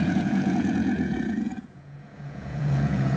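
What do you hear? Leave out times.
Designed dragon growl built from alligator recordings.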